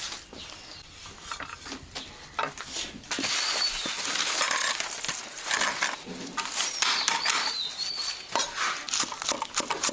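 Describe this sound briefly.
Cleaver chopping green onions on a round wooden chopping block, a long run of quick, even strokes.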